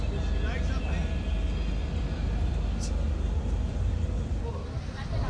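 Open-air market ambience: a steady low rumble with faint, distant voices in the background.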